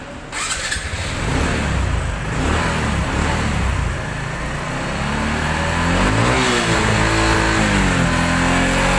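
Honda XRM125 FI's single-cylinder four-stroke engine running in good condition after a new fuel filter. It is revved up and back down once about two-thirds of the way in, then holds a steady, slightly faster idle.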